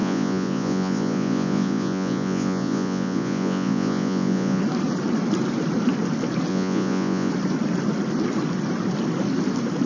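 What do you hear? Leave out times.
Steady rainfall: an even hiss of water with many small ticks of falling drops.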